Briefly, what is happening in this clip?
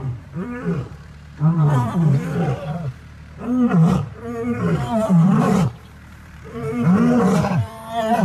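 Lions roaring.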